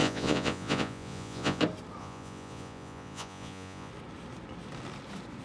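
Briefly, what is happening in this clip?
Gloved hands working the plastic fuel-injector wiring connectors and a shop towel: a handful of short bursts of clicking and rubbing.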